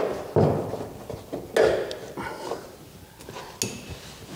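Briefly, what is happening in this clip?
Replacement front chassis rail section of sheet steel being handled and worked into place by hand: scattered knocks, taps and scrapes of metal on metal.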